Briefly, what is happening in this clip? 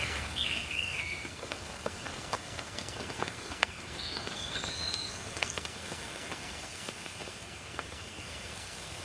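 Steady rain falling on leaves and foliage. A small bird chirps through it.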